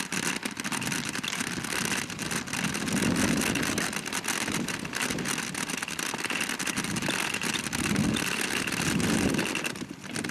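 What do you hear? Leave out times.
Kick bike rolling along an unpaved forest path: a steady rumble and rattle from the wheels and frame.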